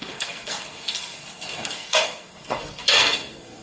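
A few short knocks and rustles close to the microphone as a person moves right beside the camera, with two louder knocks about two and three seconds in.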